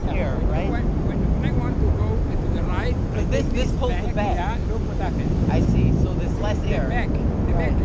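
Steady, heavy wind noise from the airflow of a tandem paraglider in flight buffeting an action camera's microphone, with faint pitched calls or voices over it.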